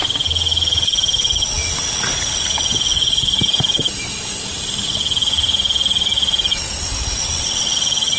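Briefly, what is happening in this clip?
Chorus of insects.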